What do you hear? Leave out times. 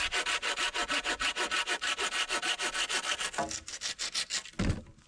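Hand saw cutting through a wooden pole with fast, even strokes.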